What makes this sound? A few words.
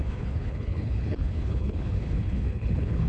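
freight train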